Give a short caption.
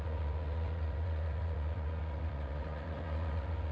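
Kioti 35 hp compact tractor's diesel engine running steadily under load as it drags a landscape rake through wood shavings.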